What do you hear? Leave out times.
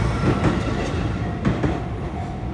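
An electric commuter train passes close by over a level crossing, its wheels clattering on the rails. The sound builds as the train approaches, stays loud while the cars go by.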